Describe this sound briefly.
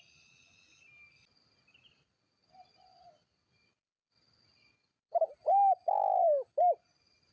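Spotted dove (tekukur) cooing.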